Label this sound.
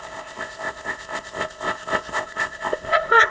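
fingernail scratching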